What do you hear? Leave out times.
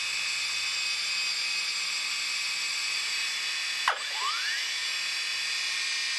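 DJI Phantom 2's brushless motors revving without propellers, a steady high-pitched whine.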